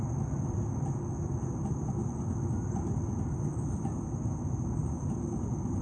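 Steady high-pitched trill of insects, unbroken throughout, over a continuous low rumble of background noise.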